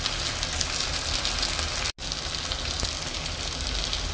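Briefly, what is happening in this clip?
Diced butternut squash, onion, tomato and peppers frying in oil in a pan: a steady sizzle with fine crackles.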